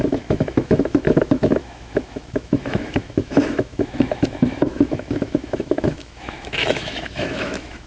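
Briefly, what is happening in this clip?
A wooden paint stick stirring thick pigmented epoxy resin in a plastic mixing cup: fast, uneven scraping and knocking strokes against the cup's plastic wall.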